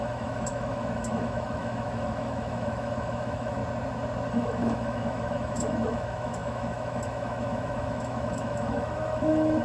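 BIBO Touch X dual-extruder 3D printer printing: a steady hum from its print-head cooling fans, under the tones of its stepper motors. Near the end the motor tones come louder in short steps that change pitch as the head moves, and a few faint ticks sound along the way.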